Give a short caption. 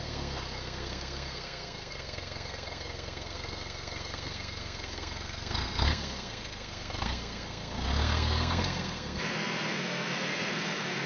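Toyota Hilux's 3.0-litre turbo diesel engine running at low revs under load while rock crawling, the level stepping up and down abruptly a few times.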